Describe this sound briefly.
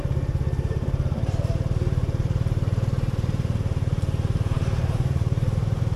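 Motor scooter engine running steadily at low road speed, heard close up from the rider's seat, with a fast even pulsing.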